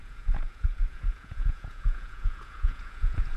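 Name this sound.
footsteps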